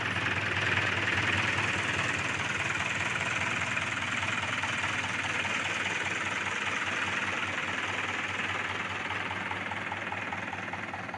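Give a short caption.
Mahindra 415 DI tractor's four-cylinder diesel engine running steadily at low revs with a knocking diesel beat.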